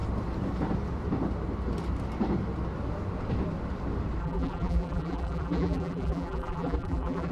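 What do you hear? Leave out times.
Cabin sound of a Nishitetsu Tenjin Ōmuta Line limited express train running: a steady low rumble of wheels on rails, with scattered faint clicks.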